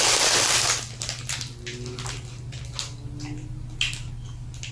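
A crunchy teriyaki-burger-flavoured puffed corn snack stick being bitten and chewed. There is a loud crunch in the first second, then quieter chewing and small crackles of its plastic wrapper, with a sharper crackle about four seconds in.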